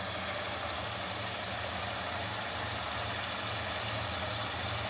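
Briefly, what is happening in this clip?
Diesel locomotives of an approaching freight train, a steady low engine drone that grows slowly louder as they draw near.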